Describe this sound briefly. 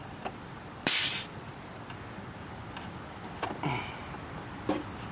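A steady high-pitched drone of insects.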